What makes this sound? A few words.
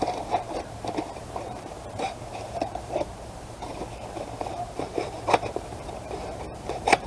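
handling noise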